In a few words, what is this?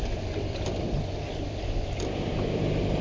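boat engine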